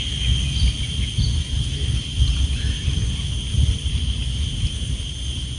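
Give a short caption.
Outdoor ambience.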